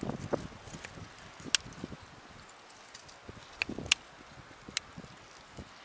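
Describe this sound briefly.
Dead wood being cut out of an apricot tree with a pruning tool.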